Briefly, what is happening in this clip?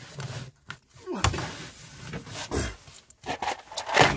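Irregular scraping, rustling and knocks of someone crawling and shifting about in a cramped loft, handling cables and a bag of supplies.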